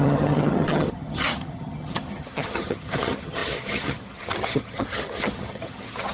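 Van sliding side door rolled shut with a heavy thud about half a second in, followed by a second knock. Then fabric rustling and small clicks as a cab curtain is gathered and fastened.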